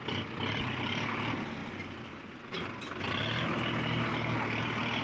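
Sonalika DI 750 III tractor's diesel engine running as the hydraulic tipping trailer is lowered after dumping soil. It drops back about half a second in and picks up again about three seconds in.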